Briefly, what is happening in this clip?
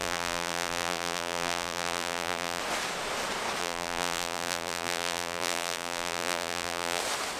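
Steady rushing of water from the waterfalls and fast-flowing outflow below a reservoir, an even hiss with no breaks.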